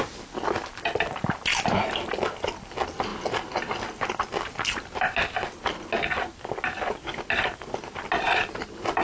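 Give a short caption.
Close-miked eating of japchae, Korean glass noodles stir-fried with vegetables.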